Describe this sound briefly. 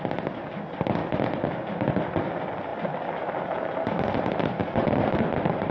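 A fireworks display: many aerial shells bursting in rapid clusters of bangs, volley after volley.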